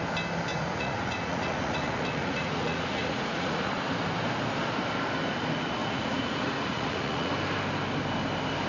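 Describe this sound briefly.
Container freight train passing over a level crossing: a steady rumble and clatter of wagon wheels on the rails.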